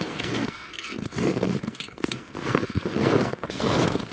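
Rustling and scraping from winter clothing and gear being handled, with scattered short crackles; no drill motor is running.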